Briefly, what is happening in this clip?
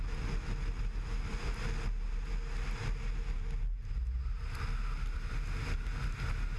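BMW E36 engine running hard while the car drifts on a wet track, heard through heavy wind rumble on a microphone mounted outside the car. A thin wavering tyre squeal comes and goes several times, and the engine sound briefly drops away a few times.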